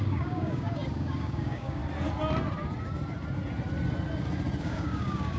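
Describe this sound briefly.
A siren wailing.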